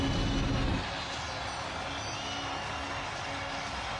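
Steady crowd noise from a packed college football stadium, dropping in level about a second in.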